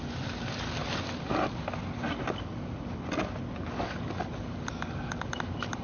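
Charred clothing and debris being scraped off pavement and stuffed into a plastic trash bag: scattered rustling and scraping. About four and a half seconds in comes a quick run of light clicks, and a louder rustle follows near the end.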